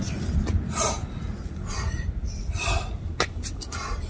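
Short, forceful breathy exhalations, about three of them, from people exerting themselves in overhead presses, with a few sharp clicks and a steady low rumble underneath.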